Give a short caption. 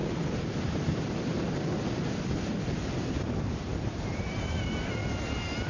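Wind buffeting the microphone over the steady wash of Baltic Sea surf breaking on the beach.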